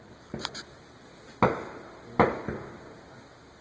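Aerial fireworks bursting: a faint pop with a short crackle about half a second in, then two loud bangs less than a second apart, the second followed quickly by a smaller one. Each bang trails off in an echo.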